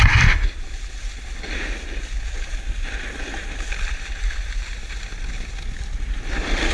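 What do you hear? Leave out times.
A rider sliding down a groomed slope, with the steady rush of snow under the rider and wind buffeting the microphone.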